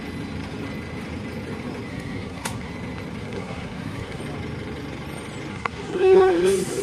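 Inside a PAZ 320414-05 city bus as it draws up to a stop: steady engine and road noise, a click about five and a half seconds in, then a loud steady beep lasting about a second, with a hiss of air starting near the end.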